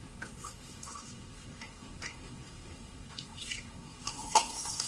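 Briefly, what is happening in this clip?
Crisp fried churros bitten and chewed close to a microphone: scattered crunches and chewing throughout.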